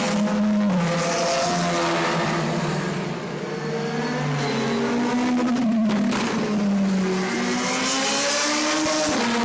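Loud Le Mans prototype race cars passing one after another, their engines rising and falling in pitch through gear changes.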